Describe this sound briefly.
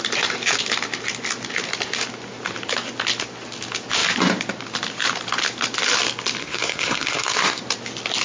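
Silver foil trading-card pack being peeled open and crinkled by hand: continuous crackly crinkling.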